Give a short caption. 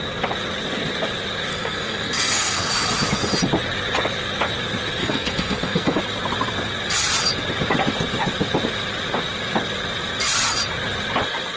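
Table saw running with a steady high whine, its circular blade cutting particle board in several short bursts of harsh noise.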